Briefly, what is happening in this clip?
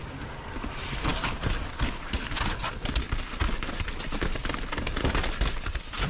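Mountain bike riding fast down a rough trail: the tyres crackle over dirt, roots and rocks, with a dense, continuous clatter of knocks and rattles from the bike.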